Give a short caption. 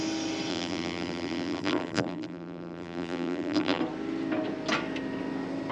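Excavator engine running steadily under work.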